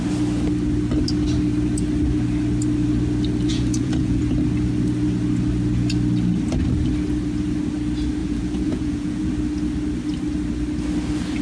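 Steady low electrical hum of aquarium equipment running, with a few faint scattered clicks.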